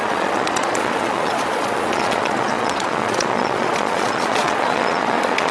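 Cats chewing dry kibble from a plate, a scatter of small crisp clicks and crunches over a steady background hiss, with one sharper click near the end.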